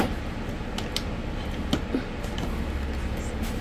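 Loose plastic Lego bricks clicking now and then as a hand rummages through a bin of them.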